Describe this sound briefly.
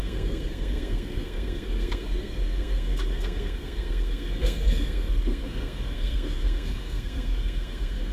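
Steady low rumble heard inside the passenger cabin of a moving DB Class 612 diesel multiple unit: the underfloor diesel engines and the wheels running on the track.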